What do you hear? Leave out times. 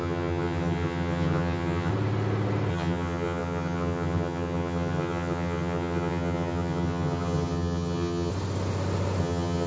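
Tractor engine running steadily under load while a side-mounted rotary disc mower cuts tall grass.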